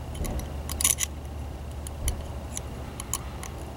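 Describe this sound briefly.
Light, irregular clicks and taps of a DIP chip's pins against a printed circuit board as the chip is handled and fitted into the board.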